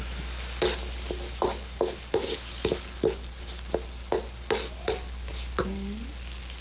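Wooden spatula stirring shrimp, carrots and tomato in a hot wok: sharp, irregular knocks and scrapes against the pan, about one or two a second, over a low sizzle. The knocks die away about five and a half seconds in.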